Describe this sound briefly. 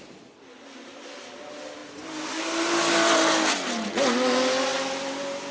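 Porsche 917K's air-cooled flat-12 racing engine accelerating past.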